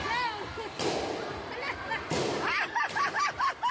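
Crowd of children shouting and cheering, with two sharp pops, one about a second in and another just past two seconds; a run of quick, excited shouts follows the second pop.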